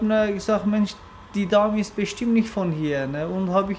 neustadt bei coburg - gewerbegebiet
Produktion: Deutschlandradio Kultur/Norddeutscher Rundfunk 2009